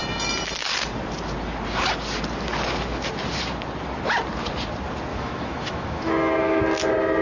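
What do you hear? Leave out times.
Horn of an approaching NJ Transit train, a steady chord.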